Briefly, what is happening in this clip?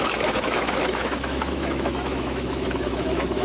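Tracked snow vehicle with a front plough blade driving slowly past, its engine running and its steel-cleated tracks clattering in a fast, even rhythm.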